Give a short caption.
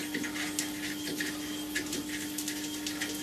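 Small metallic clicks and light scraping as a threaded steel rod is screwed by hand into a part held in a lathe chuck, over a steady low hum.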